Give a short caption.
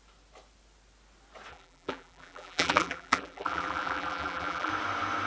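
Small metal lathe switched on.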